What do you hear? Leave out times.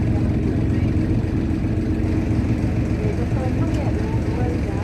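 Canal tour boat's engine running steadily at cruising speed.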